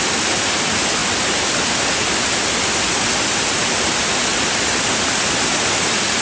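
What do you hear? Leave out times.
Rocky mountain stream rushing steadily over boulders and small cascades into a pool, a constant splashing of water.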